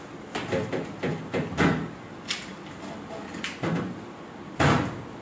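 Plastic parts of a new Samsung refrigerator, its shelves and door bins, knocking and clattering as they are handled. There are several sharp knocks, the loudest about one and a half seconds in and about four and a half seconds in.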